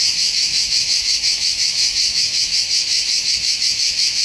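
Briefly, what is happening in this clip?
Loud, continuous insect chorus: a dense, high shrill buzz pulsing very rapidly.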